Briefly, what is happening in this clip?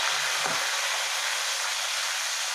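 Bitter gourd slices deep-frying in hot oil, hissing and popping loudly as a splash of salt water added to the oil boils off.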